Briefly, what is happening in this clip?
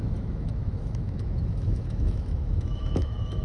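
Low, steady rumble of a vehicle on the move, heard as heavy road and wind noise on a phone microphone, with two sharp clicks.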